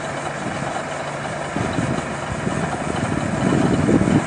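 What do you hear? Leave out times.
An old crawler bulldozer's diesel engine running under load as it pushes through brush, with a couple of sharp cracks.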